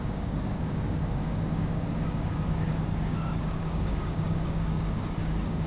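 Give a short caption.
Motorboat engine running steadily under way, with water churning in the wake.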